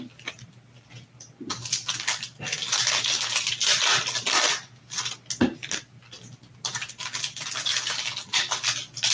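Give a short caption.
Foil hockey-card packs being torn open and crinkled by hand, with cards sliding and tapping as they are pulled out and stacked.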